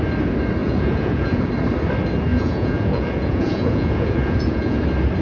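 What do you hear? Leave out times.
Freight cars of a Norfolk Southern train rolling past: a steady rumble and clatter of steel wheels on the rails, unbroken throughout.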